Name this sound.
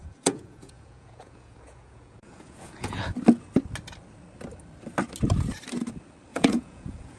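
handling noise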